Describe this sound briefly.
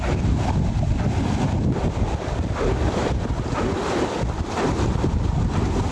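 Continuous splashing and sloshing of muddy water as several men bail out a shallow canal by hand, scooping and throwing water to drain it for fish.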